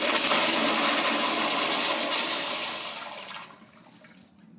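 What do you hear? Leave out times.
Crane plumbing fixture flushing.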